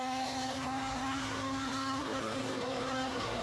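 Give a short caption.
A freight train's flatcars loaded with highway trailers rolling past at close range, a steady rumble with whining tones that climb slowly in pitch as the train picks up speed.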